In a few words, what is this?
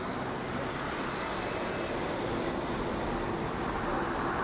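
road traffic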